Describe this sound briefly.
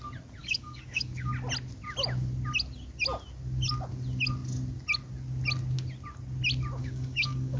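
Natal spurfowls feeding at seed on a wooden log.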